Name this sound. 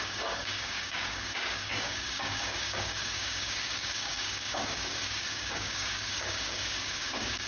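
frying pan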